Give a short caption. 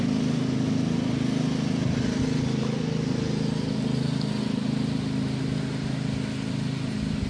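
Steady low hum of a running engine, a few even tones held without change.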